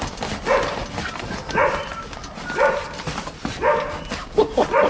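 A dog barking repeatedly in short single barks, about one a second.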